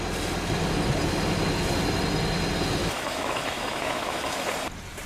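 Sailboat's inboard engine running with a steady low hum, which cuts off abruptly about two and a half seconds in, leaving quieter outdoor background noise.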